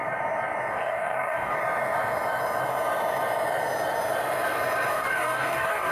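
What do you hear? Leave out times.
Model diesel locomotive and covered hopper cars rolling past close by, a steady whine over the rumble of wheels on the rails.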